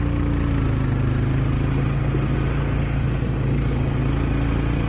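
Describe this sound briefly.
Quad bike (ATV) engine running steadily while riding a dirt track, its pitch stepping up and down a little with the throttle, over a steady rush of tyre and wind noise.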